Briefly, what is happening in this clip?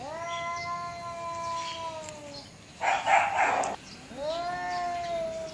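Domestic cats yowling at each other in an angry standoff.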